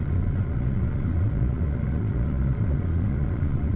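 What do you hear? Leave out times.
Diesel regional train running steadily at about 100 km/h: a continuous rumble of engine drone and wheels on rail.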